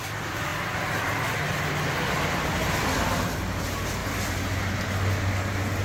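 A vehicle running: a steady low hum with road noise, growing slightly louder about one and a half seconds in.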